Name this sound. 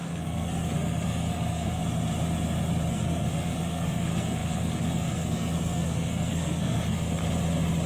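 combine harvester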